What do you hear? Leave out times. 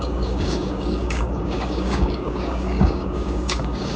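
A person chewing a mouthful of food, with small wet mouth clicks, over a steady low hum.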